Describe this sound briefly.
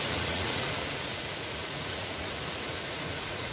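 Waterfall pouring over a rock ledge into a pool: a steady rushing hiss of falling water.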